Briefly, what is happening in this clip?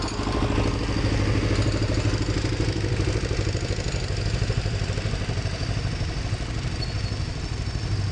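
A trailer-mounted engine set, such as a portable generator, running steadily with a constant low hum.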